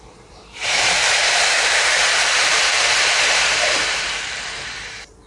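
Hot water poured into a hot iron kadai of fried onion masala, setting off a loud sizzling hiss. It starts suddenly about a second in, fades gradually over about four seconds as the pan cools, and stops shortly before the end.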